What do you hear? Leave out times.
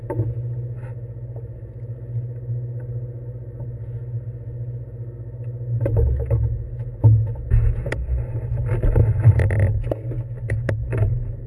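Fishing boat's engine running with a steady low hum.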